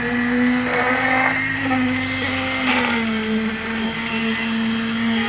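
Handheld concrete poker vibrator running with a steady high hum while its shaft works the wet concrete in the formwork; the pitch sags a little about three seconds in as the load on it changes.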